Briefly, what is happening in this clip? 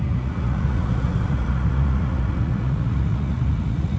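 Steady low rumble of an aircraft in flight, starting suddenly out of silence.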